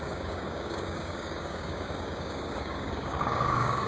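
JAP V-twin engine of a vintage Morgan three-wheeler idling with a steady, rapid low pulsing. A steady higher tone joins near the end.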